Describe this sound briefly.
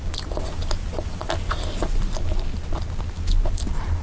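Close-miked chewing of a spoonful of pistachio cream dessert with cookie and pistachio topping: wet mouth sounds with many short, sharp clicks and smacks.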